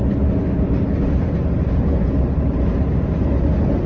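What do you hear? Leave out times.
Inside a moving city bus.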